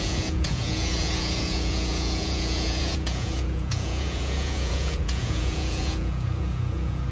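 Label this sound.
pressure washer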